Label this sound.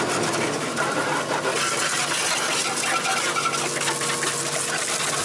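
scouring pad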